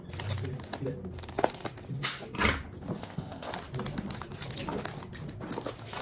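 Bouquet wrapping paper rustling and crinkling as it is handled, with a few short, sharper crinkles about two seconds in.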